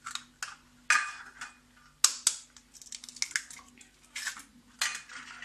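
Eggs cracked one after another on the rim of a stainless steel bowl: a string of sharp taps and shell cracks at irregular intervals, some with a brief metallic ring.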